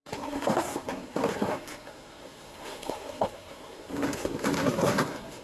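Cardboard boxes being handled and lifted: irregular rustling and scraping with a few sharp knocks, loudest about four and a half seconds in.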